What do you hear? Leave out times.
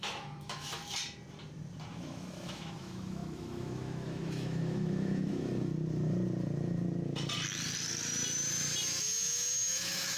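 Handheld angle grinder with a cut-off disc cutting hollow square steel tube.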